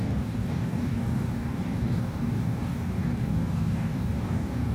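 Steady low rumble of room ventilation, even and unchanging.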